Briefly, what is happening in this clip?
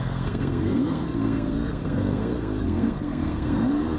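2021 Husqvarna TE250i two-stroke dirt bike engine revving up and down over and over as the throttle is opened and closed while riding.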